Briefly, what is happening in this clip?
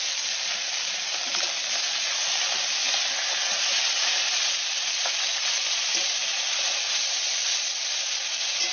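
Fish frying in hot oil in a karai.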